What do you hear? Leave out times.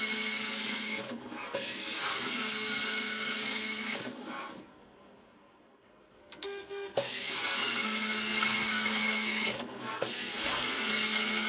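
Janome JR-V2000 series desktop screw-fastening robot at work, its electric screwdriver driving small screws one after another.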